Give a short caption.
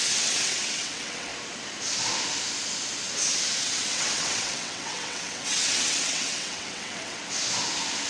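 Bottling-line machinery running.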